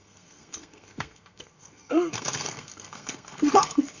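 About two seconds in, a girl starts making short wordless vocal sounds whose pitch swoops up and down, after a near-quiet start with a couple of faint clicks.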